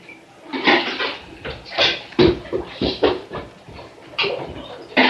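An irregular series of knocks and rustles, about a dozen short sharp taps spread over a few seconds, the loudest about two and a half seconds in and again a second later.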